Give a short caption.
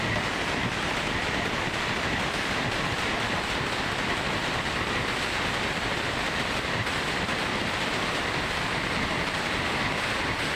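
Many large brass hand cymbals of a Nagara Naam group clashed together without pause, blending into one loud, continuous shimmering wash.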